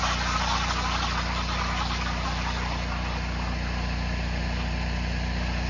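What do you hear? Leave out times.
Pressure washer engine running steadily under load, with the hiss of the water spray from the wand over it.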